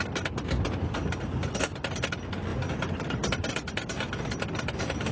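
Roller coaster train climbing the lift hill: rapid, irregular clacking of the anti-rollback ratchet over a low mechanical rumble.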